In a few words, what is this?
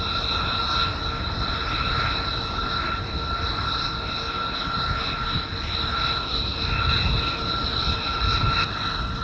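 jet engine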